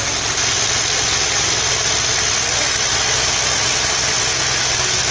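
International 1466's turbocharged six-cylinder diesel running steadily at low revs, near idle, as the tractor creeps along.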